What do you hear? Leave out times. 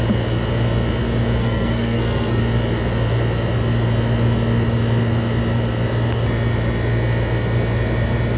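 A steady, low mechanical hum with an even level throughout, like a motor or fan running.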